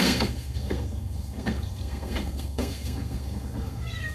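Hollow plastic clunk as a filter media tray is set down into a canister aquarium filter, then a few light clicks and knocks of plastic parts, over a steady low hum. A short high squeak about four seconds in.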